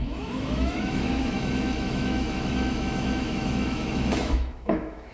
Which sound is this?
Sound effects > Other mechanisms, engines, machines
Hydraulics Moving (shorter)
machine, machinery